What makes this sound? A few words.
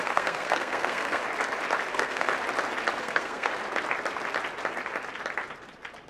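applause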